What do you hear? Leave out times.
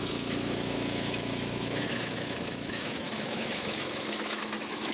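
Mighty Mac wood chipper driven by a 7 hp Briggs & Stratton single-cylinder engine, running steadily on its freshly rebuilt carburettor.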